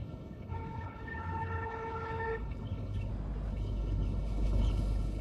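A vehicle horn sounds one steady note, held for about two seconds, starting about half a second in. Then an articulated city bus passes close by, its engine rumble and tyre noise growing loud as it goes.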